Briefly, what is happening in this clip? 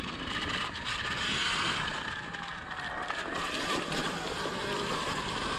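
Surron Ultra Bee electric dirt bike riding over a rough trail: the electric motor's whine rises and falls with the throttle, over the rattle and clatter of the bike on the bumpy ground.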